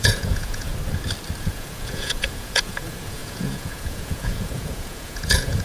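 Two sharp shots from a spring-powered airsoft M24 bolt-action sniper rifle, about five seconds apart, with a few faint clicks between them.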